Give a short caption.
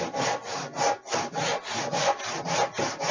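Handsaw ripping a long board lengthwise, in steady, even back-and-forth strokes.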